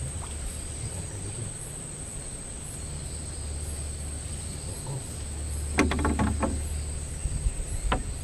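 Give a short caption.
A steady low hum of a small running engine under a continuous high insect trill.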